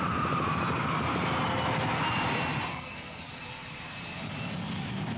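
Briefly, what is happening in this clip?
Boeing 727 on its landing roll just after touchdown: its three JT8D turbofan engines run loud with a high, slowly falling whine.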